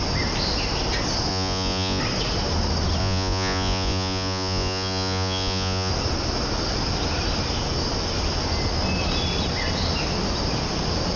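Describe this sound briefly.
Steady outdoor insect chorus, a continuous high drone, with scattered short chirps and a low rumble underneath.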